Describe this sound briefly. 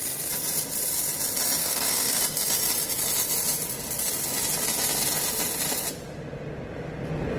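MIG welding arc crackling and hissing steadily as an oil-port boss is welded onto a steel hydraulic cylinder barrel.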